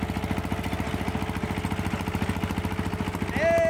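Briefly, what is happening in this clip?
Tobata Yanmar TC 10 walking tractor's single-cylinder diesel engine running steadily under way on a dirt road.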